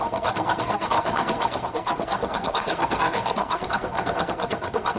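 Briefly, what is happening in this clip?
A large coin scraping the latex coating off a scratch-off lottery ticket in long runs of rapid rasping strokes.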